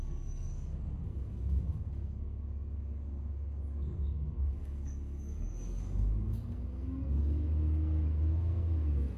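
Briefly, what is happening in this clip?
Single-decker bus engine and drivetrain running, heard from inside the passenger cabin, with a steady low rumble and the engine note rising and falling as the bus pulls away and slows.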